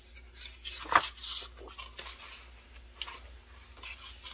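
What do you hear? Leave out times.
Photobook pages being turned by hand: faint paper rustles and soft flaps.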